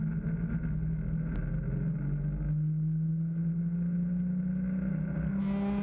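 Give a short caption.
Malibu Response LXi ski boat's inboard engine throttling up to pull a water skier out of the water.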